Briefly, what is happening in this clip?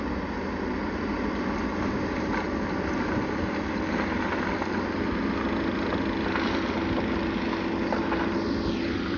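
Heavy diesel construction machinery running steadily.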